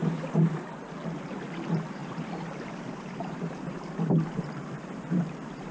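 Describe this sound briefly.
River water rippling and splashing around a kayak's hull as it runs through a riffle.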